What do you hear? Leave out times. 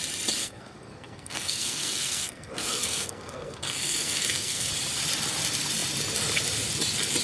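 Aerosol solvent cleaner sprayed through a straw in a string of hissing bursts.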